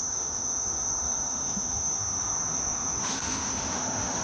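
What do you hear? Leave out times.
A steady high-pitched insect chorus from the shoreline trees.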